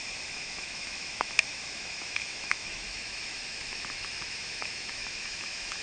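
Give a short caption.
Steady rushing hiss of river water pouring over a low-head dam, with scattered sharp clicks.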